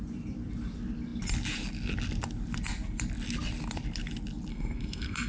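Lug nut caps being clicked onto the wheel's lug nuts: scattered sharp clicks, with a quick run of several near the end.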